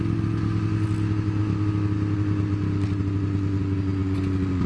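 Snowmobile engine running steadily, its pitch easing slightly lower near the end.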